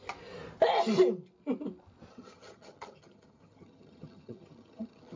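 A brief loud voice sound about a second in, followed by faint scattered clinks of a metal ladle against a wok as stew is served.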